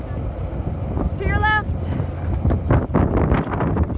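Wind buffeting the microphone over a steady low rumble of skateboard wheels rolling on asphalt, with a short high-pitched shout about one and a half seconds in.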